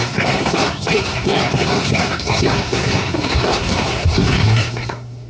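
Water pouring out of an upturned glass bottle into a white plastic container, stopping about four and a half seconds in.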